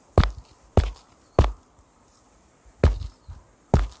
Stone Strike/Hit
hit, impact, strike, stone